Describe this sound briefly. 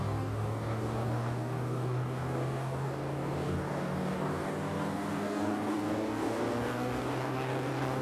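Airboat's engine and air propeller running steadily at speed.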